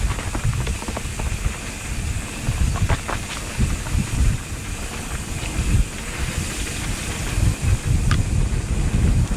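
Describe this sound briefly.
Mountain bike riding down a dirt forest trail: wind rumbling on the handlebar camera's microphone, with the bike rattling and knocking over bumps and roots.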